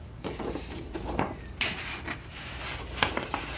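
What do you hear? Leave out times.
Scissors snipping through glossy magazine paper in many short, irregular cuts, with the page rustling as it is turned.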